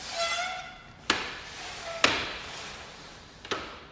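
Vinyl-glazed porch window panels, aluminium sashes in plastic tracks, being slid down to close. A short squeaky slide comes first, then three sharp knocks, one every second or so, as the panels come to rest.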